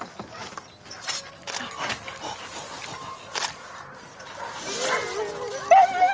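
Sled dogs whining and yipping, excited at being harnessed for a run, starting about four and a half seconds in and growing louder. Before that there are only scattered light clicks and rustles.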